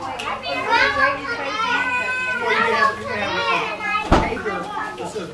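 Young children's high-pitched excited voices and squeals while they play, with one sharp knock about three-quarters of the way through.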